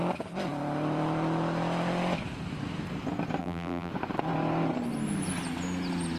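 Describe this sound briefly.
Historic rally cars on a gravel stage, their engines revving hard. The pitch climbs and drops over and over as they shift gears and lift for corners, over a constant noisy hiss.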